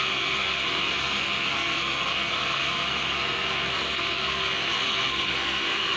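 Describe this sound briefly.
Vertical band saw running steadily as it rips a rubberwood log lengthwise into boards: a loud, even hiss of the blade in the wood over the hum of the machine.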